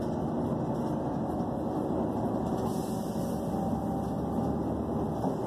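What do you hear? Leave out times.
Steady drone of a moving articulated city bus heard from inside the passenger cabin: engine and road noise running evenly.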